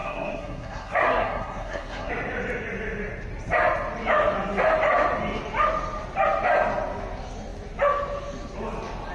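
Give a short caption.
A dog barking in repeated bursts of several quick barks, with short pauses between the bursts.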